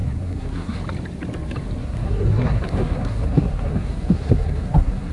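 Wind and water rushing on a kayak, with scattered knocks and rubbing as a crab pot's buoy line is hauled in hand over hand and coiled on the deck.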